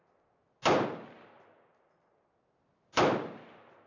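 Two shots from a Smith & Wesson M&P15T AR-15 rifle in 5.56 fitted with a flash-enhancer muzzle device, a little over two seconds apart. Each shot is followed by a long echo that dies away in the enclosed indoor range.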